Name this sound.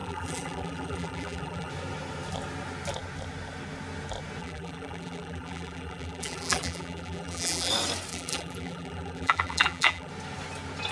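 dishes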